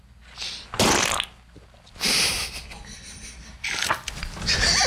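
A face smashed into a frosted cake: a loud, short wet squish about a second in, then softer squishing. A couple of sharp clicks follow around four seconds in, and muffled noises continue near the end.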